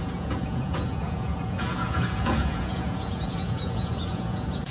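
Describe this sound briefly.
Steady high-pitched drone of a chorus of insects.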